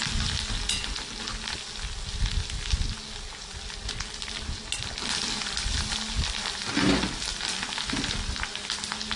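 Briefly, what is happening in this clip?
Katuru murunga (agati) leaves frying in hot oil in an aluminium pan, a steady sizzle full of sharp crackles and pops, while a metal spoon stirs through them. They are being fried slowly on a low flame to turn crisp.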